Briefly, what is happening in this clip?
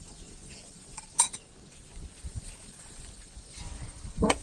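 Steel spoon stirring diced sponge gourd frying in a black kadai.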